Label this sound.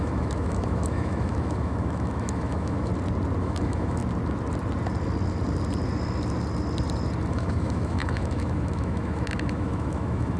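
boat engine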